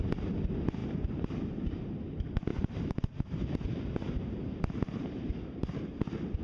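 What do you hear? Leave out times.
Fireworks display grand finale.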